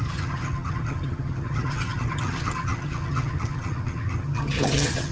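A dog panting, over a steady low hum.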